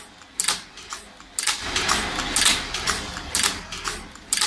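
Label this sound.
machine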